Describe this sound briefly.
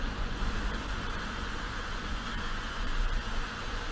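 Motorcycle riding along a road: engine running under a steady rush of wind noise.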